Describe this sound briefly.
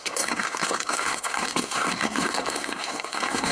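Padded plastic mailer and its foil-lined inner wrapping being slit with a utility knife, torn open and handled: irregular crinkling and tearing of plastic with many sharp crackles.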